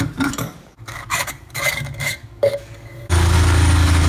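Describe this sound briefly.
Clicks and knocks of plastic drain fittings and a PVC primer dauber being handled.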